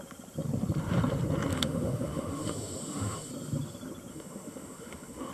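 A scuba diver's exhaled bubbles from the regulator, a bubbling underwater rumble that starts about half a second in, lasts about three seconds, then fades to faint underwater background with a few small ticks.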